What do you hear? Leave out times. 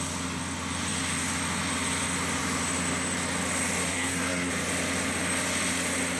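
Heavy diesel truck engines pulling under load as heavy-haulage trucks with machinery on low-loaders climb past, a steady deep drone.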